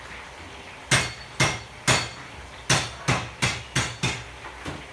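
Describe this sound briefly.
Kitchen knife chopping on a cutting board.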